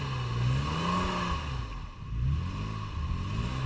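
Off-road 4x4's engine revved up and down three times while reversing on rough, swampy ground.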